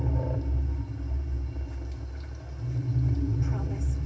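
Low rumbling growls from a gorilla over a steady deep rumble, played back from a film soundtrack. The growls are loudest near the start and again about three seconds in.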